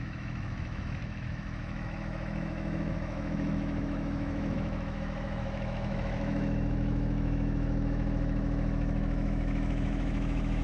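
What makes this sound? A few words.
tractor engine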